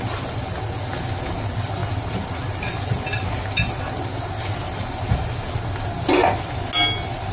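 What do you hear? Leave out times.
A pot of water simmering with a steady low hiss.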